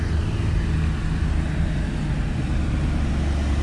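A vehicle engine idling steadily, heard as an even low hum with no change in speed.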